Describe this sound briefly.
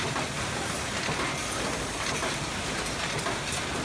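Mawag KS 1 F2 duplex slitter with automatic sheet feeder running, metal sheets being fed through for guillotine and roller slitting.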